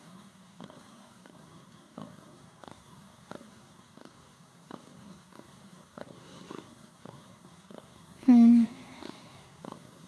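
Grey Persian cat purring steadily while being stroked, the purr pulsing with each breath about every two-thirds of a second. About eight and a half seconds in, a brief, loud pitched call cuts across it.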